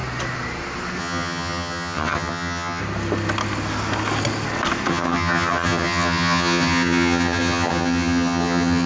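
Go-kart engines running with a steady low drone, and one slowly falling in pitch for a few seconds after the middle. Several sharp knocks and clicks in the middle as a driver climbs into the kart's seat.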